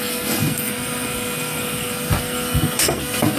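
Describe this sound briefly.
A small motor's steady hum.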